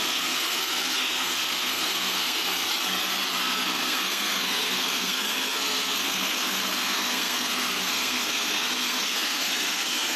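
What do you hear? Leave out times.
Compressed-air texture spray gun (hopper gun) hissing steadily as it sprays textured coating onto a wall, with a machine running under it at an even level throughout.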